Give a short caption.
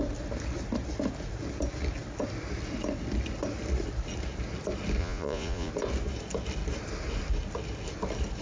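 A hand screwdriver driving a screw into a wooden box lid: irregular small clicks, creaks and scrapes as the screw is turned, with a few louder ticks.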